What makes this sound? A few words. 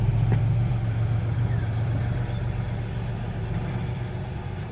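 tractor engine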